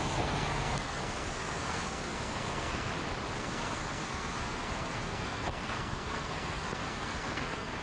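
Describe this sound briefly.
Suzuki 200 hp outboard driving a boat at speed, its steady engine hum mixed with heavy wind noise on the microphone and rushing water.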